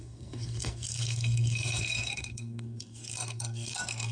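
Dry cat food kibble rattling and clinking as it is tipped out of a clear jar onto a plate, in uneven bursts from about half a second in.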